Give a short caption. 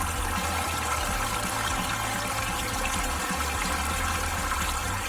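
Garden hose pouring a steady stream of water into a plastic water table, the water splashing and trickling down through the toy's showers and chutes into the basin.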